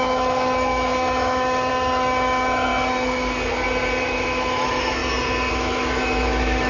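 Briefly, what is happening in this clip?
iRobot Scooba robot floor scrubber running, its vacuum and brush motors making a steady whirring hum with several steady tones.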